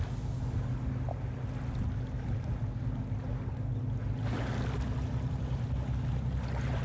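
Small waves washing up on a sandy beach, the hiss of the wash swelling at the start, about four and a half seconds in and again near the end, over a steady low hum.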